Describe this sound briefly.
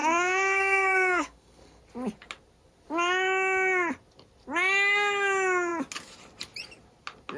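A cat meowing over and over.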